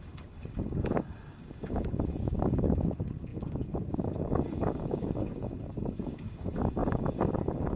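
Wind buffeting the microphone and water slapping a small boat, a steady low rumble broken by frequent short knocks and bumps.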